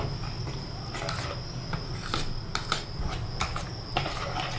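A metal spoon stirring semolina soaked in milk in a bowl, with irregular clinks and scrapes against the bowl. A steady high-pitched tone runs underneath.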